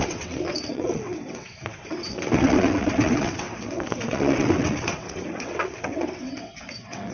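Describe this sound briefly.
A flock of domestic pigeons cooing continuously, many overlapping low warbling coos that swell and fade.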